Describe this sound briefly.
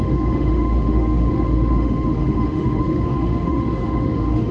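Airbus A321neo's CFM LEAP-1A turbofan heard from the cabin during the climb after takeoff: a steady deep rumble with a constant high whine over it.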